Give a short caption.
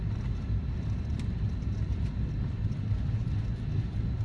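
Cabin noise of a McDonnell Douglas MD-88 on its takeoff roll, heard from a forward seat: the rear-mounted Pratt & Whitney JT8D turbofans at takeoff thrust over a heavy rumble of the wheels on the runway.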